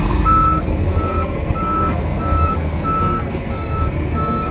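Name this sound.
reversing alarm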